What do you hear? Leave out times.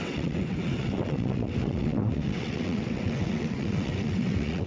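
Electric-hauled container freight train passing close by at speed: steady loud noise of its wheels running on the rails and the wagons going by, with a few clicks from the wheels.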